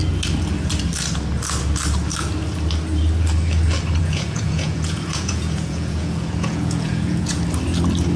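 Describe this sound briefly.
Close-up mouth sounds of a person chewing a mouthful of rice and fish sambal.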